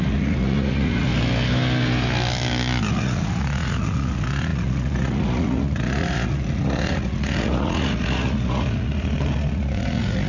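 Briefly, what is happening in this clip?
ATV engines running: a nearby quad idles steadily throughout.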